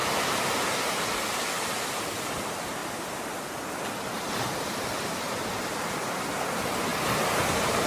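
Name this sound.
ocean surf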